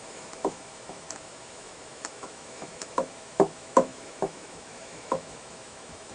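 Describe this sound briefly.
A hand patting and smoothing sand in a clear plastic tub, giving a faint, scattered series of light knocks and clicks.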